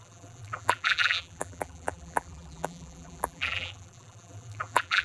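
Japanese quail calling three times, about two seconds apart, each a short rasping call, with sharp ticks scattered between the calls.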